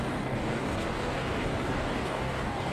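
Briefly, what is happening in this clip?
Vehicle travelling at speed: a steady, loud rush of wind and road noise with a constant low hum underneath, unchanging throughout.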